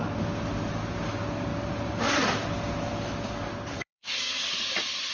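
Steady electric machine hum in a butcher's shop, with a short hiss about two seconds in. After an abrupt cut near the end, minced meat sizzling as it fries in a pot.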